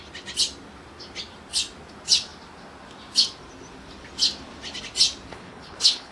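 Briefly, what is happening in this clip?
Eurasian tree sparrows chirping around a seed dish.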